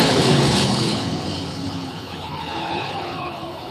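A field of limited late model dirt-track race cars running at full throttle just after the green flag. The V8 engine noise fades over the first two seconds as the pack pulls away into the turn and then stays faint.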